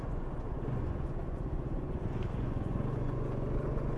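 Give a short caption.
Motorcycle engine running under way, its note climbing and dropping several times with throttle and gear changes, over steady wind rumble on the rider's microphone.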